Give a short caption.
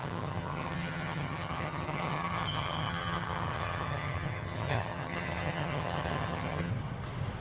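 Badminton being played in a large, echoing sports hall: sharp racket hits and thuds of feet on the court, recurring throughout, under indistinct voices.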